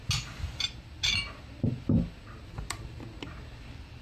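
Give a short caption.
Scattered light knocks and clinks as an electric spice grinder is handled and its ground spice tipped out onto a ceramic plate.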